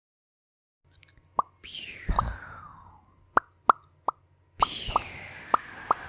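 Mouth sounds imitating fireworks, close to the microphone: a string of sharp lip and tongue pops mixed with whooshes that fall in pitch, like rockets going up and bursting. It starts about a second in, after silence.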